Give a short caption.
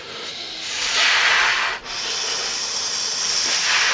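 Red latex balloons being blown up hard by mouth: long, forceful breathy puffs of air into the balloons, one after another with short breaks for breath.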